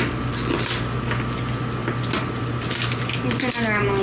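Wrapping paper on a gift crinkling and crackling in someone's hands, in irregular sharp crackles. A person's voice sounds briefly near the end.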